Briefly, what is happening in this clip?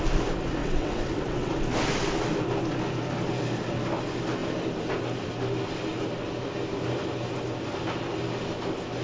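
An engine running steadily at idle, a low, even drone.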